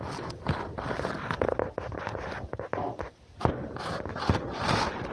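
Close rustling and scraping in straw against a wooden box, with a few sharp knocks and bumps.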